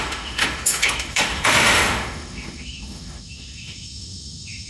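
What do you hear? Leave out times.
Ratchet tie-down straps being released and pulled off an ATV on a metal utility trailer.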